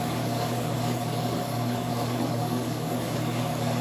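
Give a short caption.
Motorised treadmill running, a steady machine hum with a constant pitch.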